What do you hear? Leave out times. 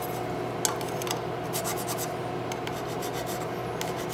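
A hand file making light, short scraping strokes on a flintlock rifle's rear sight fitted in the barrel's dovetail, with a few small metallic ticks. The strokes come in brief groups, over a steady low hum.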